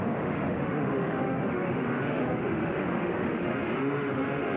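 Several racing ATV engines buzzing together, their pitch rising and falling as the riders open and close the throttle.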